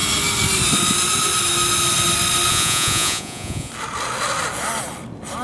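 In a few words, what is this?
RC wheel loader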